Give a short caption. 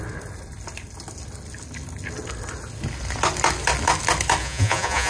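Eggs frying in a hot frying pan on a gas stove.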